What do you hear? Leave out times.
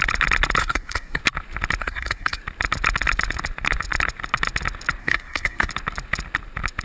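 Mountain bike ridden over rough ground.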